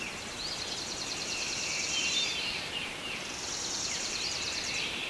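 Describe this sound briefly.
Dawn chorus of songbirds.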